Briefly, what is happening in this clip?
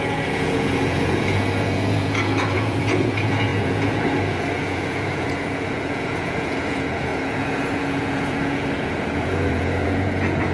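CAT 320D hydraulic excavator's diesel engine running steadily while digging and loading soil into a dump truck.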